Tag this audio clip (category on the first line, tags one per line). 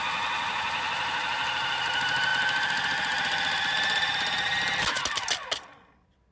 Sound effects > Other mechanisms, engines, machines
collection
enlarge
microfilm
newspapers
archive
film
microscopic
documents
reader
screen
35mm
research
scanner
books
optical
reading
images
light
records
plastic
library